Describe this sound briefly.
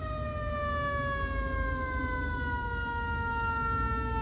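Siren of a Chicago Fire Department ladder truck on an emergency run.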